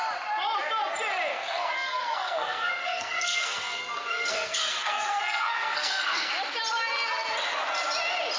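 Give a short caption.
A basketball dribbling, and sneakers squeaking on a hardwood gym floor during play, with shouting voices ringing in a large gym.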